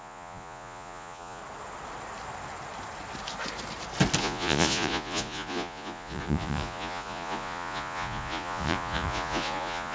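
Dogs' claws clattering and knocking on the ribbed bed liner of a pickup truck as several laikas jump in and move about: an irregular run of sharp clicks and thumps starting about three and a half seconds in, after a rising rustling noise.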